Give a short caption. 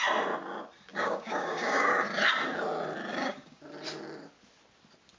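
Rhodesian Ridgeback puppies, about three weeks old, growling in bouts while play-wrestling.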